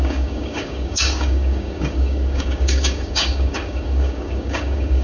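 Close-up chewing: soft wet mouth clicks and smacks a few times a second, with one sharper click about a second in, over a low steady hum.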